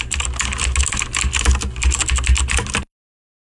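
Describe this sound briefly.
A rapid, irregular clatter of sharp clicks, like keys being typed.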